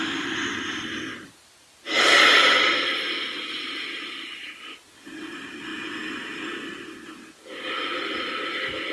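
A woman breathing deeply and audibly after a hard set of core exercises: four long breaths, the loudest starting sharply about one and a half seconds in.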